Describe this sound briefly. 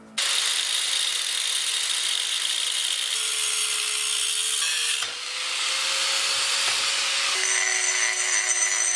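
An angle grinder cuts through a steel tube.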